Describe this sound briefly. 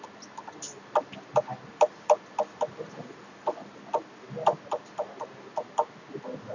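Pen stylus tapping and clicking on an interactive display board while a diagram is drawn and labelled.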